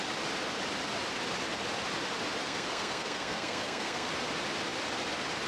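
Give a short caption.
Taughannock Falls, a tall waterfall plunging down a gorge wall into its pool: a steady, unbroken rush of falling water.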